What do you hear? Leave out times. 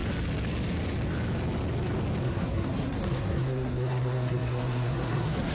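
Off-road race trucks' engines running hard and loud on a dirt track, a steady engine drone.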